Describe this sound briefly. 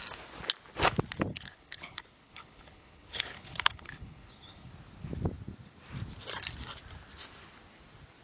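Handling noise from a handheld camera and a hand moving over gravel.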